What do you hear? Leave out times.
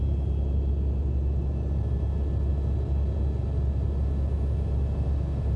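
Helicopter in flight, heard from inside the cabin: a loud, steady low drone of rotor and engine with faint thin whining tones above it.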